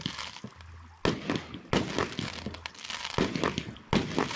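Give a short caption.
Aerial firework shells bursting: about six sharp bangs at uneven intervals, with a crackling hiss from the glittering stars between them.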